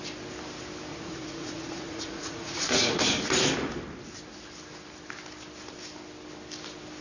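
Boxing gloves landing a one-two-three combination on a heavy punching bag: three quick thuds within under a second, about two and a half seconds in (jab, right hand, left hook), over a steady low hum.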